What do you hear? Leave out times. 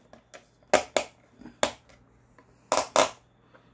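A small screwdriver prying at the plastic housing of a Ford Falcon BA/BF wing mirror, working at the clips that hold the coloured back cover. It gives about seven sharp plastic clicks, mostly in pairs, with quiet handling between them.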